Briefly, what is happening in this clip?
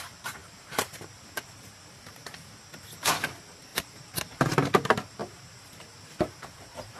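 Split bamboo strips clattering and clacking against each other and the bamboo pole frame as they are handled and laid across it, in irregular knocks with a few longer rattles.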